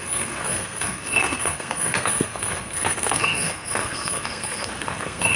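Night insects chirping in a very high, steady pulse about three times a second, with a few shorter chirps. Scattered drips and taps of light drizzle fall on the tarp and the leaves.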